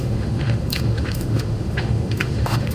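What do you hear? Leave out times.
Close-miked chewing of a fried potato latke with sour cream: irregular small wet clicks and crunches from the mouth, over a steady low hum.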